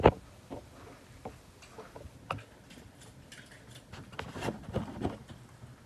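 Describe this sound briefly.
Sparrows fluttering and hopping about on a balcony floor: faint light pattering and pecking, broken by short bursts of rapid wing flutter.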